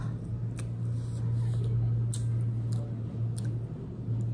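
Close-up chewing of a laccha paratha roll with chow mein: a few sharp, wet mouth clicks over a steady low hum.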